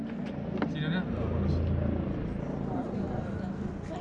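A helicopter's rotor thudding steadily, swelling a little around the middle and easing off again.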